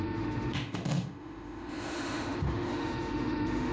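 Two sharp clicks about a second in, then a short low thud, over a steady low held drone of background score.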